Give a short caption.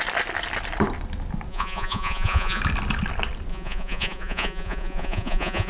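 Metal cocktail shaker with ice shaken hard.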